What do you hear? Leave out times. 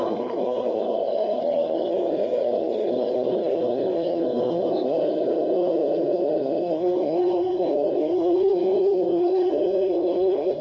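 Recorded car engine sound at steady high revs, with two engine notes held level.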